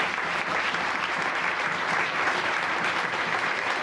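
Audience applauding steadily: many hands clapping at once, the thanks that greets the end of a talk.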